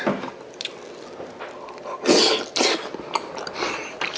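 A man coughing with food in his mouth: a short cough about two seconds in, then a smaller one just after, with faint chewing and mouth clicks around them.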